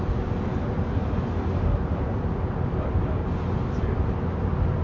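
A vehicle's steady low rumble with a faint steady hum.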